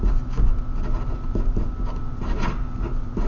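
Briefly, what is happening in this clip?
Marker pen scratching on paper in short, irregular strokes while writing letters and drawing circles around them.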